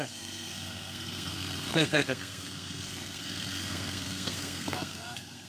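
A motor running steadily with an even low hum, with a short burst of a voice about two seconds in.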